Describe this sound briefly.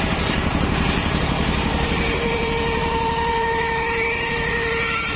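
A single-cylinder stationary engine runs steadily, belt-driving a large circular saw blade.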